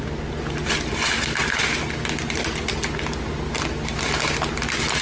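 A strip of small plastic bags of diamond-painting drills being handled: irregular light crinkles and clicks of the plastic and the tiny resin drills shifting inside.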